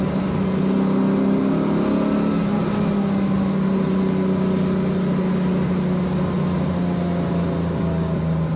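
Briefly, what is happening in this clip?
1965 Chevrolet Corvair Monza's air-cooled flat-six engine, freshly rebuilt with a hotter camshaft and a new exhaust system, running as the car is driven.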